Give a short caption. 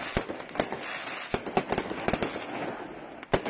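Aerial fireworks display.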